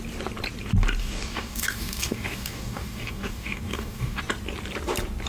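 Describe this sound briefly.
Close-miked chewing and biting of grilled meat and sausage, with wet mouth clicks throughout.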